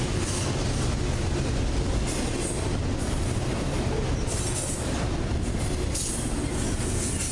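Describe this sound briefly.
Double-stack container cars of a freight train passing close at speed: a steady rumble and rattle of steel wheels on rail with frequent clicks over the joints.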